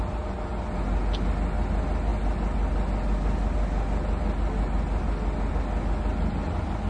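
Truck-mounted crane's engine running steadily while the crane lifts an excavator cab, a constant low hum with no break.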